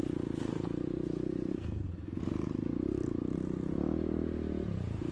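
Honda CRF150L's single-cylinder four-stroke engine running at low trail speed on rough ground, the throttle easing off and picking back up twice, with the bike rattling over rocks.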